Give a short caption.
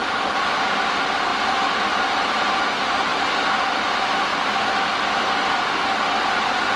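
Diesel locomotive engine running steadily, a constant hum with a faint steady whine over it; the level does not change.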